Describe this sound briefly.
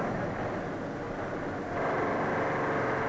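Hand-held pneumatic tool on tank armour, running in two long bursts with quieter machine-shop noise between. It sounds muffled, with nothing in the high end.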